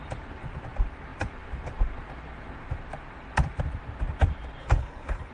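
Computer keyboard typing: about a dozen sharp, irregular key clicks, coming closer together in the second half.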